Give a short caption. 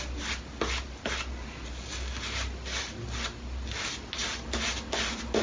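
PAA Peregrino shaving brush working shaving lather onto a bearded face: a faint run of quick, soft rubbing strokes.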